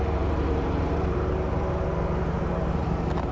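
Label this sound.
engine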